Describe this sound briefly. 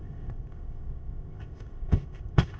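Steady engine and road drone inside the cabin of a moving Tata Altroz, while the rain-sensing windscreen wipers sweep on their own across the wet glass.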